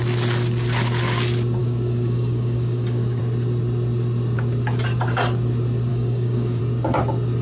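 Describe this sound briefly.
Consew industrial lockstitch sewing machine in use: a steady low motor hum.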